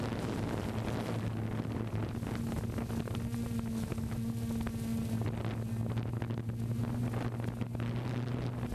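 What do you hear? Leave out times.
A multirotor drone's motors and propellers humming steadily, heard through its own onboard camera microphone, with wind rushing over the mic.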